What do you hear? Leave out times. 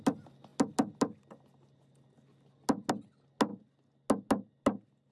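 Claw hammer driving small nails into the wooden floor boards of a wood-fired hot tub.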